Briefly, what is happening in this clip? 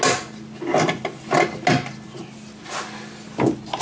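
Scattered clicks and clunks of a golf cart's forward/reverse switch and its metal mounting hardware being handled and set back in place.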